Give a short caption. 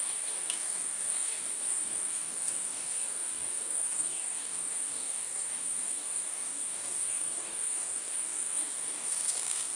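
Steady, high-pitched insect chorus that runs on without a break.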